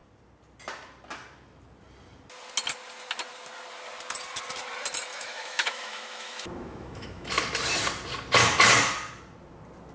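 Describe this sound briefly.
Irregular metallic clinks, clicks and knocks of hand tools and steel parts being handled at a car's front wheel hub.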